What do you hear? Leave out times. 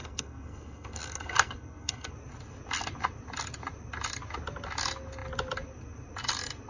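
A steel wrench clicking and tapping on a nut as it is worked round in short, irregular strokes. The nut is being tightened against a spacer on a Husqvarna 390XP chainsaw bar stud, pressing the stud into the crankcase.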